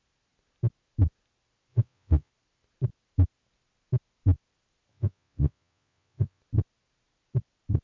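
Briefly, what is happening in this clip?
Human heart sounds through a stethoscope at the left upper sternal border.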